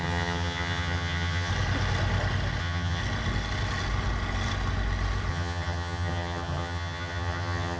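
Tanker truck's engine idling steadily, a low, even engine sound with no revving.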